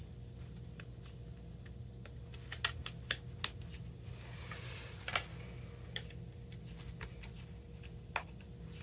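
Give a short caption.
Light, scattered clicks and taps of a plastic tennis-racquet grommet strip being handled and pressed onto the racquet frame.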